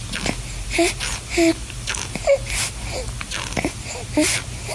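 A three-month-old baby feeding hungrily from a bottle: faint sucking and swallowing clicks with short little squeaks and grunts every second or so.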